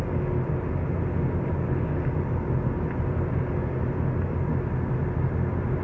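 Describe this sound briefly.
Steady low engine rumble from the berthing container ship and its tug.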